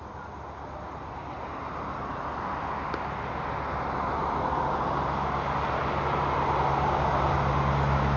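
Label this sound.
motor vehicle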